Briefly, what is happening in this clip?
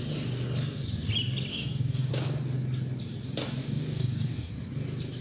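Outdoor ambience: a steady low hum of city traffic and a thin high hiss, with short bird chirps and a few sharp clicks.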